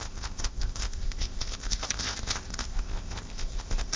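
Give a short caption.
Rabbit chewing cherries close up at a microphone: a rapid, continuous stream of small crunching clicks.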